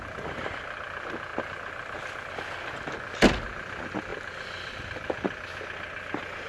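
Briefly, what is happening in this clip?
Footsteps crunching in fresh snow, soft and irregular, over steady background noise.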